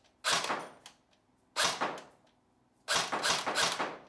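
Tokyo Marui FA-MAS 5.56-F1 electric airsoft gun (AEG) firing single semi-automatic shots, roughly one every second or so, each a sharp report that dies away quickly. The shooter finds its cycle long and a little slow.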